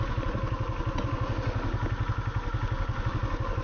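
Motorcycle being ridden along, its engine running with a rapid, even low throbbing. A light click near the end.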